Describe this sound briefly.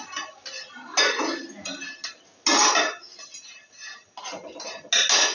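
Metal pots, pans and utensils clattering.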